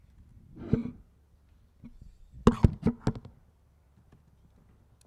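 A thump about a second in, then a quick run of five or six sharp knocks and clicks about a second later, picked up close to the lectern microphone.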